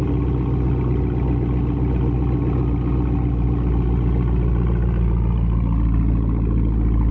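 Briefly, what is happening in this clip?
A Chevrolet Camaro SS's 6.2-litre V8 idling steadily, heard close to its exhaust tip.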